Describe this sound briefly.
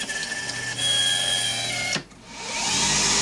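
CNC lathe with a brass hex bar held in a 5C collet: a few mechanical clicks and a short motor whine.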